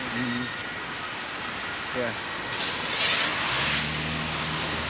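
Road traffic on a wet road: a passing vehicle's tyre hiss swells about two and a half seconds in, followed by a vehicle's low, steady engine drone lasting a second or two.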